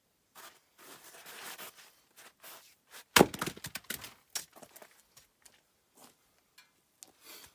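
An axe strikes a firewood round on a chopping block once, a single sharp crack as the wood splits, followed by the split pieces knocking and clattering onto the wood below. A few faint scattered knocks follow.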